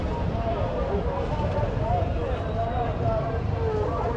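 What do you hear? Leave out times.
Busy street-market ambience: many people talking over each other, with the low rumble of traffic.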